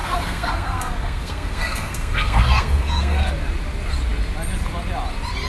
Shuangcheng St., Taipei City - Night in the park
Night in the park, Traffic Sound, Kids game noise, Voice chat among high school students
Please turn up the volume a little.
Binaural recordings, Zoom 4n+ Soundman OKM II
Shuāngchéng Street, 5號2樓, February 2014